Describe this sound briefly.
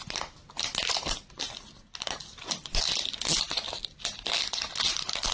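Plastic film wrapper on a toy-surprise lollipop ball being handled and peeled off by hand. It starts with two runs of quick, even strokes on the wrapper.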